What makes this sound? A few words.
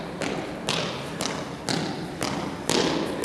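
footsteps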